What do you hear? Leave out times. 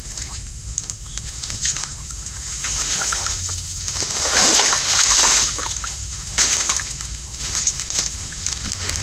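Shallow muddy water sloshing and splashing as hands grope through the silt along a reed bank.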